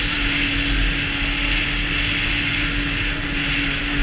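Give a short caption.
Snowmobile's four-stroke three-cylinder engine running steadily under way.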